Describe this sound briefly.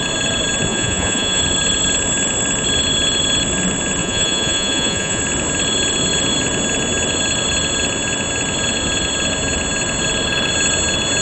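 Level-crossing warning bell ringing in an even, repeating on-off pattern while a container freight train rolls past with a steady rumble of wheels on rail.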